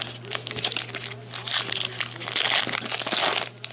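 Plastic-foil wrapper of a hockey trading-card pack crinkling as it is torn open by hand, an irregular crackle that is heaviest in the second half and stops about three and a half seconds in.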